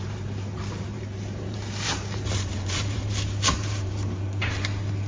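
Cleaver chopping a bunch of thin green stalks on a wooden cutting board: a run of irregular knife strikes through the stalks onto the board, starting about two seconds in, over a steady low hum.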